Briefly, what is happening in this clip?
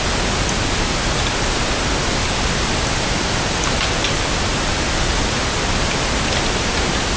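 Steady hiss of microphone recording noise, with a few faint mouse clicks.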